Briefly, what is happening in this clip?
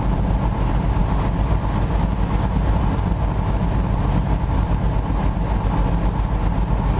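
GMC TDH-5106 transit bus's two-stroke Detroit Diesel engine idling in stop-and-go traffic, heard from inside the coach.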